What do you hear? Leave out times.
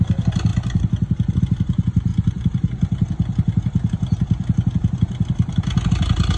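An old farm tractor's engine running steadily.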